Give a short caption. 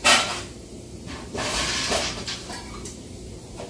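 Scattered clinks and clatters of hard objects being handled, with a few louder knocks and brief rustling.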